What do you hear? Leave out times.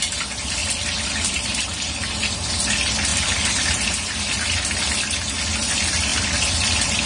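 Eggplant pieces frying in hot oil in a wok: a steady sizzle dense with small crackles and pops.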